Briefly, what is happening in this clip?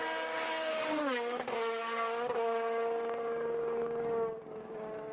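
Race car engine running at steady high revs.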